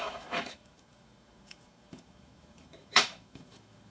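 Scissors snipping through acrylic crochet yarn: one sharp snip about three seconds in, after a short rustle at the start and a few faint handling ticks.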